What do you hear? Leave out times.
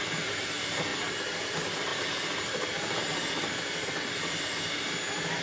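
Black+Decker electric hand mixer running steadily, its beaters whirring through thick cream cheese cheesecake batter.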